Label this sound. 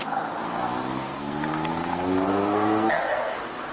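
human voice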